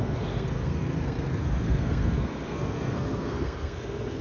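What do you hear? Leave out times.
Wind rushing over the microphone and the low road rumble of a moving vehicle.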